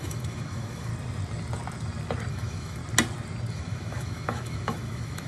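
Pork and chicken adobo simmering in a pan while pineapple chunks are stirred in, a utensil knocking against the pan several times. The loudest clack comes about two and a half seconds in, over a steady low hum.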